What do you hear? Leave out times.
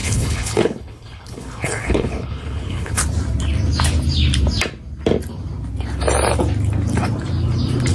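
Close-miked chewing of a mouthful of rice and curry, with wet lip smacks and sharp mouth clicks at irregular moments, and fingers squishing rice on a plate.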